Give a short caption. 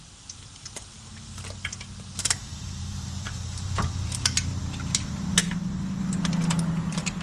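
Sharp metallic clicks and clinks, scattered irregularly, as an oil filter is worked loose by hand under a car.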